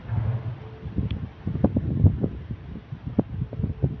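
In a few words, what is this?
microphone wind noise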